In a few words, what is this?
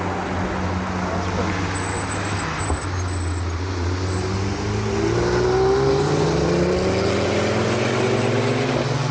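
passing vehicles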